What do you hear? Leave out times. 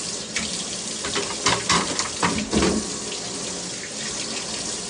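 Kitchen tap running steadily into a sink while a wooden cutting board and a knife are rinsed, with scattered knocks and clatters as they are handled.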